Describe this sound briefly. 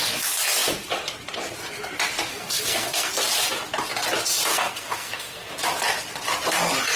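Kitchen clatter of dishes and cutlery being handled on a counter: many short clinks and knocks at irregular intervals.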